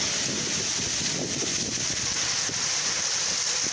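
Heavy rain pouring down in strong wind, a steady rushing hiss, with gusts buffeting the microphone in uneven low rumbles.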